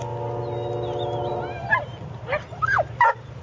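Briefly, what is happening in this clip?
Dog barking in short, sharp barks, about eight of them at irregular intervals.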